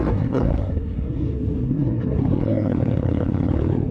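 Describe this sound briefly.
Motorcycle and car engines running at low speed in slow traffic, revved hard in several short surges.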